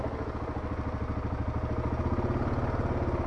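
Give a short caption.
Yamaha Grizzly 700 ATV's single-cylinder engine idling steadily.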